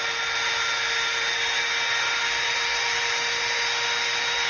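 Dremel rotary tool with a sanding drum spinning at high speed, lightly sanding the top edge of a small EVA foam disc: a steady, high-pitched motor whine over a sanding hiss.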